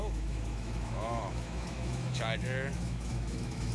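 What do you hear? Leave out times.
Classic American muscle-car engines idling and rumbling low and steady as the cars roll past one after another at walking pace.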